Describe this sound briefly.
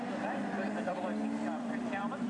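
Dwarf race cars running laps on a dirt speedway, several engines working hard with their pitch rising and falling as the cars go around.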